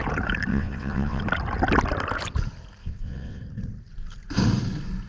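Water rushing and bubbling over an underwater camera as a spearfishing diver rises from depth. The camera breaks the surface about two and a half seconds in, and the sound turns to quieter water slapping, with a short louder burst of water or breath noise near the end.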